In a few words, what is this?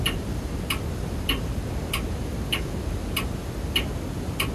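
ticking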